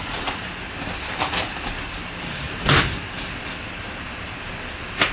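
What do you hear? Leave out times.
Hard clear plastic trading-card cases being gathered and handled: light clicking.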